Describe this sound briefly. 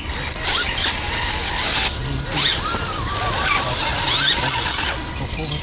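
Scale RC crawler trucks' small electric motors and gears whining in short bursts that rise and fall in pitch with the throttle as they drive through mud, with a few sharp clicks.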